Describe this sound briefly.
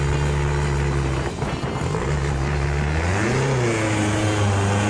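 Long-tail boat engine running loud at speed. Its pitch sags and climbs back a few times as the throttle is eased and opened again.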